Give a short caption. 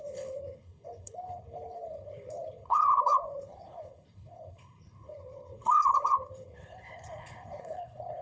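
Zebra dove (perkutut) cooing.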